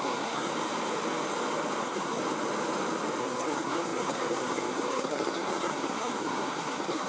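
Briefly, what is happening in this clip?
Bombardier Q300 (Dash 8-300) turboprop taxiing close by: a steady loud rush of propeller and engine noise with a high turbine whine over it. From its twin Pratt & Whitney Canada PW123-series engines.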